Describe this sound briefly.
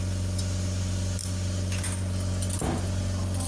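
Metal surgical instruments clinking in short, sharp clicks, about half a dozen.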